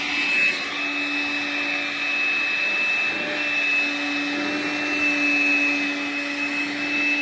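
Makita cordless stick vacuum running steadily with its nozzle drawn through a long-haired cat's fur: a continuous whine over rushing air, its pitch wavering for a couple of seconds about half a second in.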